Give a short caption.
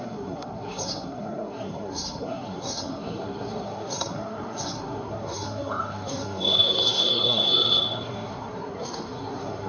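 House sparrow chirping.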